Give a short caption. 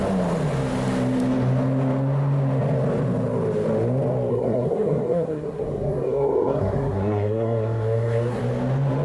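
Porsche Carrera GT's V10 engine running in slow traffic and being revved.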